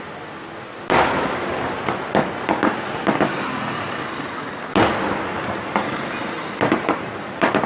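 Aerial firework shells bursting: a string of sharp bangs at uneven intervals. The three loudest come about four seconds apart, about half a second in, near the middle and near the end, with smaller pops and crackles between them.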